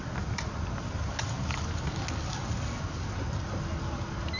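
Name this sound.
ambience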